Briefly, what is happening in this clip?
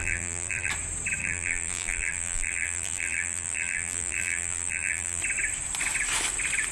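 Tropical rainforest ambience.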